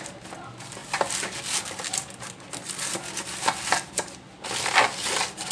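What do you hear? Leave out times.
Parchment paper crinkling and rustling in irregular bursts as hands press and crease it into the corners of an aluminium baking tray.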